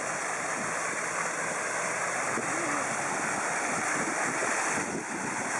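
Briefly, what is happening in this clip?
Vertical water jets of a fountain set into the paving, splashing down continuously in a steady, even hiss of falling water.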